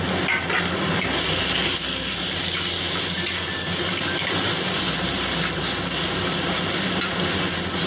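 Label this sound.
frying food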